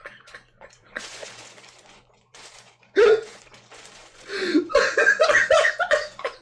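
A person's non-speech vocal sounds: one sharp, loud vocal burst about three seconds in, then a quick run of short, hiccup-like bursts of stifled laughter.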